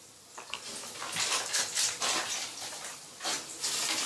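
Plastic bags and the shipping box's insulated liner rustling and crinkling as hands rummage through the packing, starting about half a second in as a busy run of irregular crackles and scrapes.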